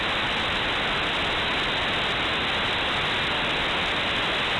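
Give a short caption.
Loud, steady hiss of static from a cheap dashcam's audio track.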